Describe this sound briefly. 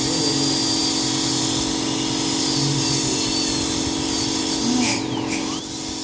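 High-speed dental handpiece (air-turbine drill) running with water spray as it cuts on a tooth, likely preparing teeth for porcelain crowns. It gives a steady high whine and hiss over a steady low hum.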